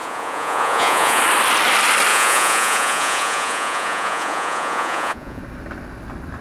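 City street traffic noise that swells as a vehicle passes, then cuts off abruptly about five seconds in to a lower, steady rumble.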